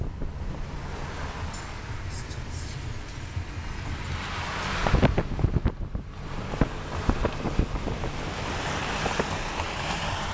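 Road and wind noise inside a moving car: a steady low rumble with wind buffeting the microphone, and a few sharp knocks, most of them about halfway through.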